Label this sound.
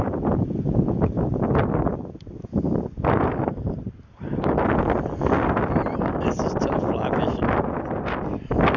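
wind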